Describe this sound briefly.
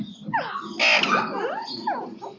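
Parakeets in an aviary calling: a continuous run of harsh squawks and screeches that sweep up and down in pitch.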